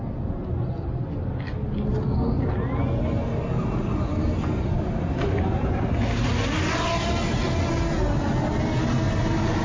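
DJI Mini 2 quadcopter's propellers spinning up about six seconds in as it lifts off, then a steady high whine of its four motors and propellers as it climbs to a hover.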